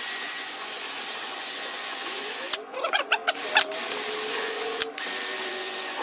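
Cordless drill spinning a wire wheel brush against the rusted front spindle of an Allis-Chalmers D17 tractor, a steady scratchy hiss as the bristles scour off rust. The sound breaks off briefly about two and a half seconds in, with short rising squeaky tones, then carries on.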